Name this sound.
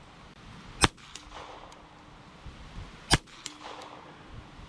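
pistol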